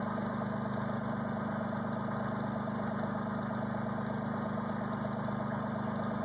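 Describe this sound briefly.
1990 Ford F-150's 4.9-litre (300 cubic inch) straight-six engine idling steadily in freezing weather shortly after a cold start, heard close to the exhaust pipe under the truck.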